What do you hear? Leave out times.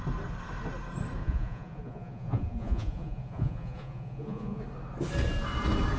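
Nagoya subway 5050 series train with unmodified-software GTO-VVVF inverter drive, whining in several descending tones as it brakes.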